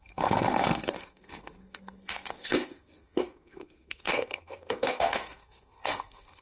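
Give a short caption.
Printed wrapper being torn and crinkled off a surprise egg in irregular rustling bursts.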